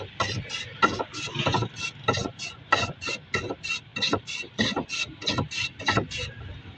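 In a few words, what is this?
ice shaving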